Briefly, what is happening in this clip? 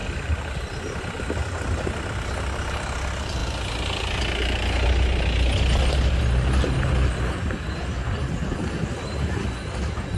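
Vehicle driving along a dirt track.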